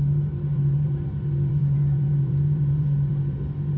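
Steady low drone of an Airbus A319's IAE V2500 turbofan engines at ground idle during taxi, heard inside the passenger cabin.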